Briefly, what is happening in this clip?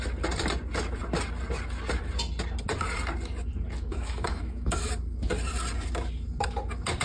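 Metal spoon clicking and scraping against a stainless steel saucepan while stirring a thick melting cheese sauce.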